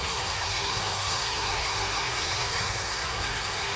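Electric drive motors of a Huina radio-controlled excavator running steadily as it tracks and slews round.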